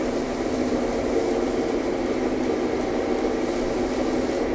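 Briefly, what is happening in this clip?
Stationary belt sander running steadily with a constant hum while small wooden runners are sanded against the belt.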